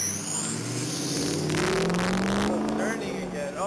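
Loud engine-like revving sound that rises in pitch through the middle, with a voice near the end.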